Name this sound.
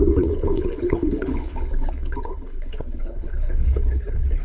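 river water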